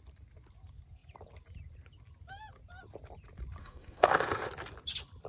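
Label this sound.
animal calls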